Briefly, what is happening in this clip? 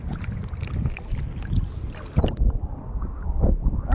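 Water sloshing and splashing around a GoPro camera at the water surface.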